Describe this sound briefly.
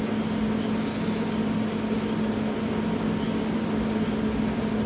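A steady mechanical hum holds one constant pitch with a few fixed overtones over a soft, even hiss, unchanging throughout.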